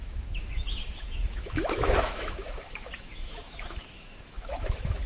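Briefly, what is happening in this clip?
Water sloshing and splashing in a shallow stream.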